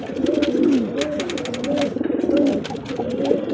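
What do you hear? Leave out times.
Domestic Andhra high flyer pigeons cooing continuously, several birds calling over one another.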